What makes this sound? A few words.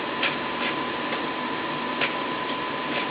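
robot servo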